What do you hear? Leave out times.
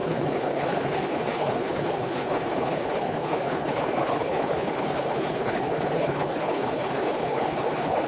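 Steady rushing roar of a Blue Angels F/A-18's jet engines and airflow heard inside the cockpit in flight, even and unchanging throughout.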